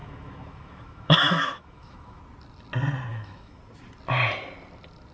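A man's short distressed vocal sounds: a sharp, breathy burst about a second in, then two brief groans with falling pitch, about two and a half and four seconds in, made in dismay.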